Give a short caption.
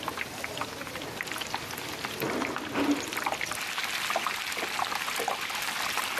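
Batter-coated chicken gizzards deep-frying in a large pan of hot oil.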